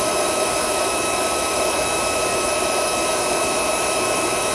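Handheld 1000 W magnetic induction heater running steadily with its flexible coil around a rusted nut that is now red hot: a continuous whir with a thin steady high whine.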